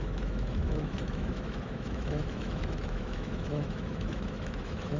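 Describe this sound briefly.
Car driving through floodwater, heard from inside the cabin: a steady low engine and road rumble with a hiss of water and rain around the car.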